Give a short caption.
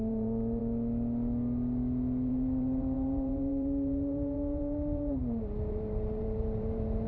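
Straight-piped 2008 Acura TL Type S's 3.5-litre V6, heard from inside the cabin while driving.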